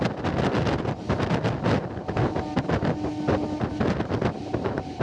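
Wind buffeting the microphone held outside a MEMU electric train running at speed, over the rumble and clatter of its wheels on the track. Faint steady tones come in about halfway through.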